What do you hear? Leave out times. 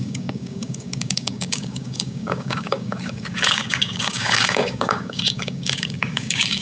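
Cardboard and paper packaging being handled and torn open by hand: irregular rustling, crinkling and tearing of paper wrappers, with sharp clicks and taps as cardboard boxes and small parts are set down on a wooden table. A faint low hum lies underneath.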